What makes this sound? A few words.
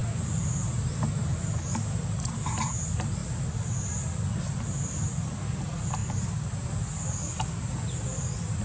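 insects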